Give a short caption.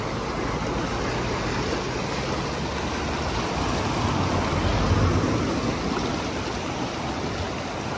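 A river in flood rushing steadily, fast and turbulent.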